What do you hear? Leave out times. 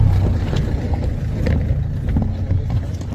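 Dacia Duster SUV engine labouring as it crawls over loose stones and flood debris.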